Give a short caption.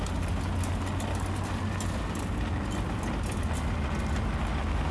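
Steady low rumble of a car driving, heard from inside the cabin: road and engine noise at an even level.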